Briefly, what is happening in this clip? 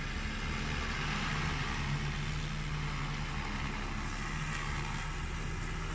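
A large agricultural crop-spraying drone flying its spraying pass.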